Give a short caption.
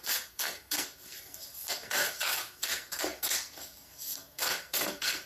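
A deck of tarot cards being shuffled by hand: short, sharp card slaps and flicks coming in quick clusters of a few strokes, with brief pauses between them.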